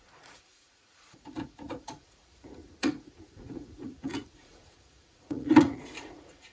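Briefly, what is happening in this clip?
A screwdriver working the screws of a solar inverter's terminal cover: a run of small clicks and scrapes.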